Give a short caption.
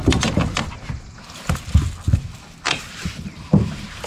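Irregular knocks and thumps on a plastic kayak, with rustling, as a caught trout is landed and handled on the deck.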